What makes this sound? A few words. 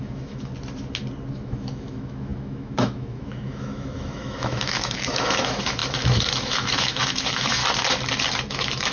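foil wrapper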